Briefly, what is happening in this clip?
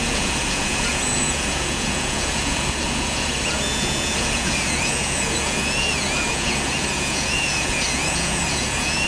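Creality Ender 3 Pro 3D printer running mid-print: a steady whir of its fans under the whine of its stepper motors.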